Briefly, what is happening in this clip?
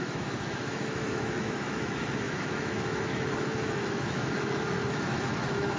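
WAP-7 electric locomotive approaching and drawing alongside.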